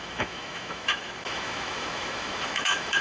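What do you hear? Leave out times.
Small metal muffler parts (end-cap rings, a flat gasket plate and the cylindrical core of a Yamaha SR500 muffler) clicking and clinking against each other as they are handled and fitted together by hand.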